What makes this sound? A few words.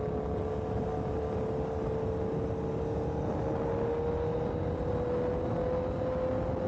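motorcycle engine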